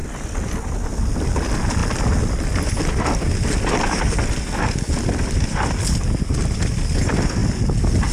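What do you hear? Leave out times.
Wind buffeting a helmet-mounted camera's microphone and the low rumble of mountain-bike tyres rolling down a rough dirt trail, with scattered knocks from the bike.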